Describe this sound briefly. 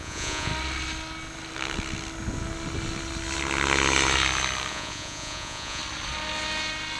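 MSH Protos Max V2 radio-controlled helicopter in flight: a steady whine from the motor and drive under the whoosh of the rotor blades.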